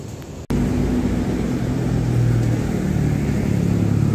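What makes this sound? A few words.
road traffic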